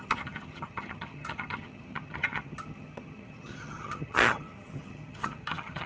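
Small clicks, taps and plastic rattles as the threaded terminal knobs of a Gallagher S200 fence charger are unscrewed by hand, with one louder short scrape about four and a half seconds in.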